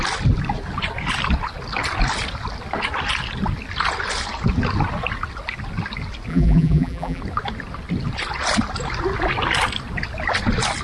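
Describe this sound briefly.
Carbon kayak paddle blades dipping and pulling through lake water in regular strokes, each with a splash and drips, with water lapping along the kayak hull and low thumps underneath.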